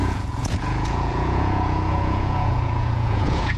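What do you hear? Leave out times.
Single-cylinder motorcycle engine being ridden hard over rough dirt, its revs rising and falling again and again.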